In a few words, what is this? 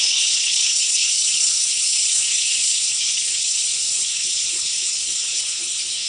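insects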